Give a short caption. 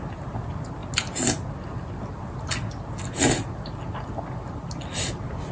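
A person eating glass noodles in chili soup: faint slurping and chewing, heard as scattered short sounds rather than one continuous slurp.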